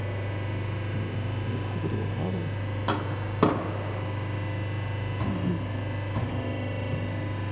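Sharp metal knocks from a metal bar and aluminium sleeve handled against the steel jaws of an air-suspension crimping machine's die: two loud clinks about half a second apart, then a few lighter taps, over a steady machine hum.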